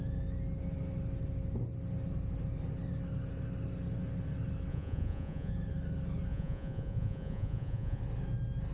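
Narrowboat diesel engine idling steadily: a continuous low rumble with a steady hum over it.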